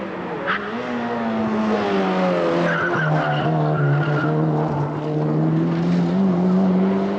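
Rally car engine working hard through a corner, one steady engine note that sags and rises as the car turns, with a brief tyre squeal about three seconds in. The engine note eases off near the end as the car pulls away.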